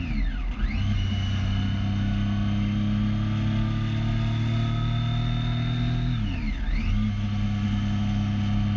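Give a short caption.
Triumph Street Triple 675's inline three-cylinder engine running at steady revs while riding at low speed.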